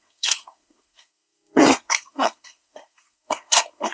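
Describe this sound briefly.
Close-miked chewing of sushi: a run of short mouth clicks and smacks.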